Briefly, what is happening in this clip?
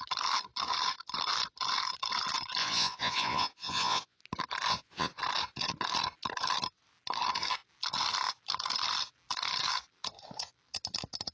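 Long polished fingernails scratching rapidly over a microphone's metal mesh grille, close to the mic, in quick back-and-forth strokes.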